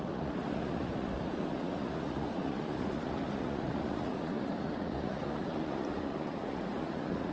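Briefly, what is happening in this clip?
Steady rushing of the Truckee River as fast water runs over boulders in shallow riffles.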